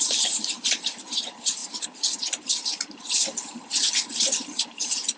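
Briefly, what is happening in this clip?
Metal crochet hook and yarn rubbing and scraping as stitches are worked.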